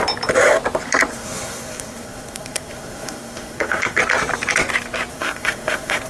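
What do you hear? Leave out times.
Small screws being driven into a handheld radio's case with a small screwdriver: four or five bursts of rapid clicking and scraping, with pauses between them.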